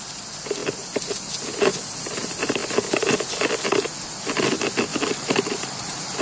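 Soft, irregular scratching and pattering of tiny legs and a dragged load on stone and grit, the close-up sound given to ants hauling food into their nest, over a faint steady hiss.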